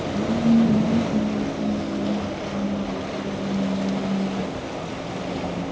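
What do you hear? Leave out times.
Outboard engines of center-console boats running hard through choppy inlet waves, a steady drone whose pitch dips and rises a few times. Wind buffets the microphone over the rush of spray and surf.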